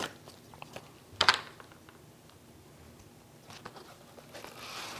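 Light clicks and taps from wooden dowel sticks and the plastic propeller hub being handled and fitted together, with one sharper click about one and a half seconds in. A faint hiss rises near the end.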